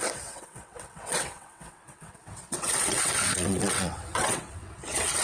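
Metal parts and tools on a mini lathe clinking and rattling as they are handled. A few light clicks come first, then a burst of denser clatter with sharp knocks partway through.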